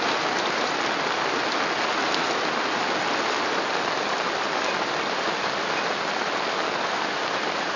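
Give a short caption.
Heavy downpour of rain.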